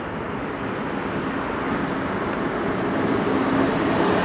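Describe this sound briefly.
Road traffic passing on a multi-lane road below: a box truck drives by.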